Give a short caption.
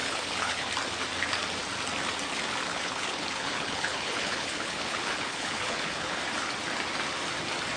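Steady splashing of water in a backyard swimming pool, from a jet stirring the surface.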